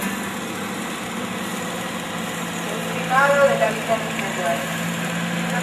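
Small car's engine running steadily at a crawl, a low even drone that firms up about halfway through. A voice is heard briefly about three seconds in.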